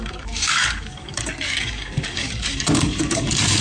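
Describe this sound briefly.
Two short rattles.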